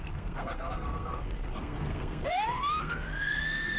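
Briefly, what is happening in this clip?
Inside a police patrol car, the engine and road noise run throughout.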